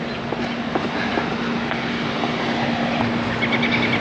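Outdoor ambience: a steady low hum over a background of general noise, with a few faint clicks and a quick run of high chirps near the end.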